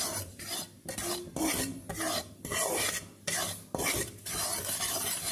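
Dry whole-wheat flour being stirred and scraped around a heavy kadhai as it roasts on high heat, in repeated rasping strokes with short pauses between them.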